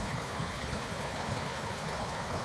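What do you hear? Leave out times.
Ocean surf breaking and washing over a rocky shore: a steady rushing of water with a low rumble underneath and small swells of louder wash now and then.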